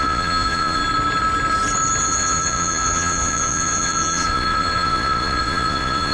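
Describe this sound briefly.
Level-crossing warning bell ringing continuously and steadily while the barrier is down, over a low background rumble.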